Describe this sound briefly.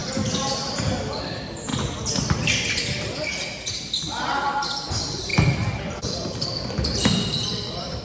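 A basketball bouncing on a hardwood gym floor during play, with players' and spectators' voices, echoing in a large hall.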